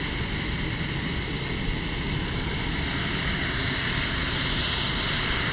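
Hot air balloon's propane burner firing in one long, steady blast: a loud rushing noise with a few constant tones running through it.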